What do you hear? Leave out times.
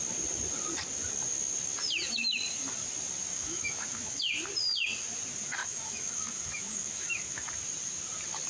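Insects drone steadily at a high pitch while a bird gives short, sharply falling chirps, in three quick groups.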